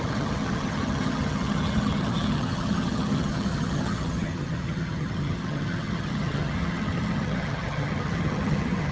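Truck engine idling close by, a steady low hum, with road traffic behind it.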